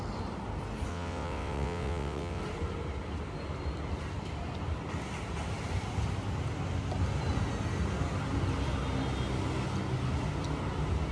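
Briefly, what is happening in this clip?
Steady rumbling street traffic noise, with passing motor vehicles blending into a continuous background.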